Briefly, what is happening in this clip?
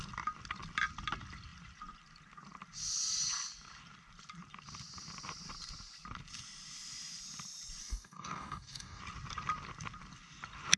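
Scuba diver breathing through an open-circuit regulator underwater.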